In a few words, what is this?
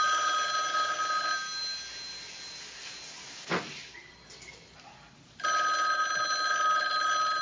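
telephone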